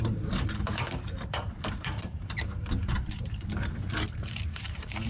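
A ring of keys jangling and clicking as a key is worked in a door lock, an irregular run of sharp clicks.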